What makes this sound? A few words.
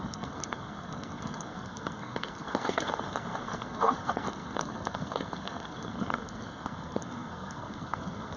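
jet lighter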